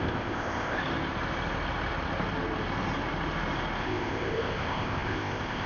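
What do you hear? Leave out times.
Northern class 156 diesel multiple unit's underfloor Cummins diesel engines running as the train pulls away.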